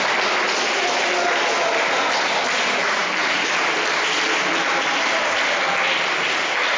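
Audience clapping steadily.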